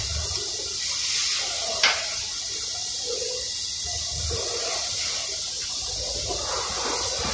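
Steady high-pitched hiss with one sharp click about two seconds in.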